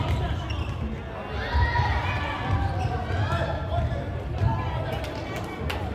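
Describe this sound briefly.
Indistinct voices calling out across a sports hall during a futsal game, with the thuds of the ball being kicked and bouncing on the wooden court.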